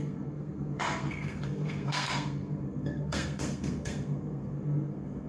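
Eggs being cracked open by hand over a blender jar: a few sharp cracks and clicks of breaking shell, the loudest about two seconds in, over a faint steady low hum.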